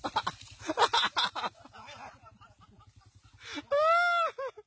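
Short bursts of laughter, then a loud drawn-out cry that rises and falls about four seconds in. Underneath is the steady low throb of a motorbike engine left running.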